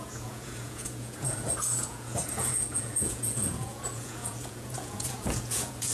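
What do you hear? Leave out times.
Light, scattered clicks and taps from a small plastic tool picking clay fruit slices out of slime.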